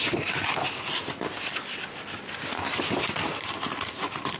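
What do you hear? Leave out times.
Stiff glossy pages of a hardcover book being turned one after another: repeated paper swishes and rustles.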